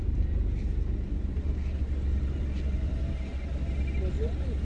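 Car engine running at low speed, heard from inside the cabin as a steady low rumble, with faint voices of people outside.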